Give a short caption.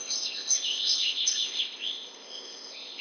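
Small birds chirping and singing in bouts of quick, repeated trills over a faint steady hiss.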